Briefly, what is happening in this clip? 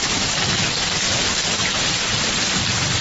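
Steady, faint rain: an even hiss with scattered individual drops ticking through it.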